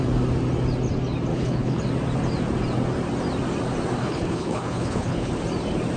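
Steady low engine hum under rough wind-like noise, with a small bird giving short, high, downward-sliding chirps again and again through the middle.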